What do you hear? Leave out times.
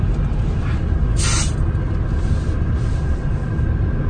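Car cabin road noise while driving: a steady low rumble of tyres and engine.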